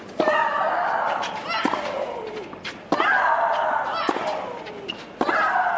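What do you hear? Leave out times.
Tennis rally.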